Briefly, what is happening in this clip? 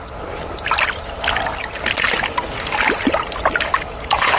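Irregular splashing and sloshing of hands and a hand net in a shallow, muddy puddle as fish are grabbed and scooped out.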